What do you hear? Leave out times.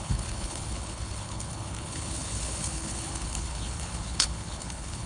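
Bratwursts and corn on the cob sizzling faintly on a charcoal kettle grill's grate over hot coals, under a steady low rumble.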